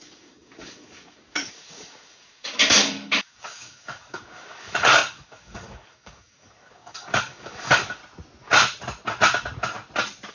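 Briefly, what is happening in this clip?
Intermittent handling noise.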